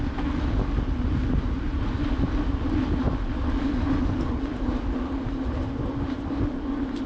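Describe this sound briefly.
Bicycle ride over a paved path: wind buffeting the camera microphone as a steady low rumble, with a constant hum and rattle from the tyres rolling over the paving.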